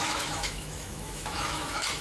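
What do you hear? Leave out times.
A steel spoon stirring watery curry in an aluminium pot, scraping and sloshing, with a few sharp clinks of the spoon against the pot.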